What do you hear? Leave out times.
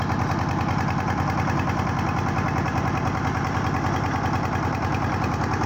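Single-cylinder diesel engine driving a water-well wash-boring rig and its mud pump, running steadily with an even, rhythmic chug.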